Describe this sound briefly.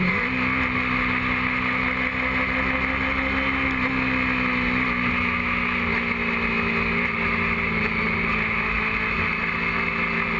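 Sport bike engine running steadily at speed under heavy wind rush, recorded by an action camera on the bike.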